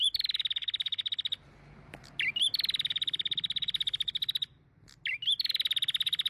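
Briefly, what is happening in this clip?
Domestic canary singing in fast trills.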